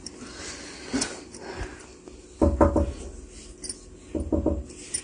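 Metallic clattering and knocking: a single click, then two short rattling bursts with a dull thud, about three seconds in and again near the end.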